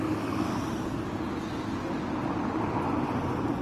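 Canal boat's engine running steadily, a low even hum with a continuous haze of noise over it.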